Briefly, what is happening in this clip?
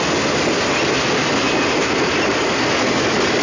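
Norfolk Southern mixed freight train passing at close range.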